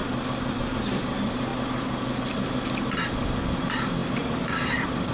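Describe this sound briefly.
Scattered clinks and light knocks of plates and cutlery at a dining table, about half a dozen spread through, over a steady low background hum.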